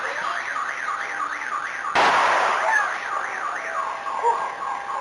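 Ceremonial cannon firing a gun salute: two loud shots about three seconds apart, each dying away in a long echo. Between the shots a warbling alarm tone rises and falls about three times a second.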